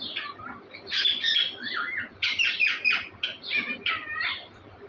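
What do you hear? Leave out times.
Caged green parakeets calling: a steady run of short, sharp chirps and squawks.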